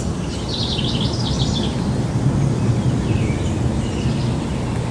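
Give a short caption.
Outdoor background noise.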